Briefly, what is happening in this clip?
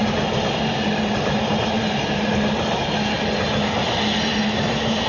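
Freight train of mostly empty intermodal container flat wagons running past at speed: a steady rumble of wheels on the rails, with a steady low hum throughout.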